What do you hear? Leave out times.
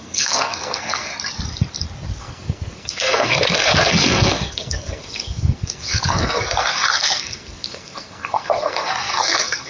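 Canoe paddle strokes in calm water.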